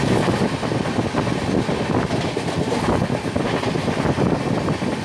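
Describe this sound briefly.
An express train running at high speed, heard from an open coach doorway: a steady rushing roar crossed by the clickety-clack of wheels over rail joints.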